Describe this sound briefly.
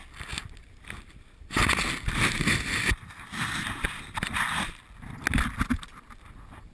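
A caver crawling through a tight rock passage: irregular bouts of clothing and gear scraping and rustling against the rock, with several sharp knocks.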